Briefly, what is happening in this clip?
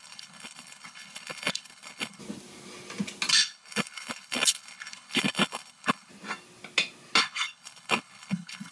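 Metal tire irons clinking against a motorcycle wheel rim as a new tire is levered on over the rim: scattered sharp metallic clinks and taps.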